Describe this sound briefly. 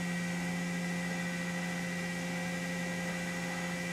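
CNC milling machine cutting the radial face of a putter head under coolant spray: a steady low hum with steady whining tones above it and a hiss of spraying coolant, unchanging throughout.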